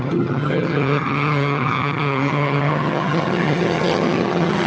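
Race car engine running hard at high revs, its pitch shifting slightly, with tyres squealing and skidding as the car is thrown through a tarmac slalom corner.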